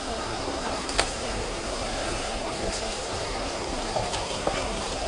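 Creek water running over rocks in a steady rush, with a few faint scattered clicks.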